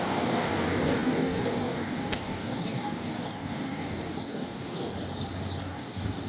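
A small bird chirping repeatedly, short high chirps about two a second, over a steady hum of street traffic.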